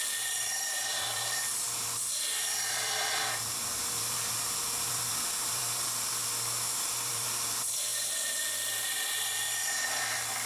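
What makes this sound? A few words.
knife sharpening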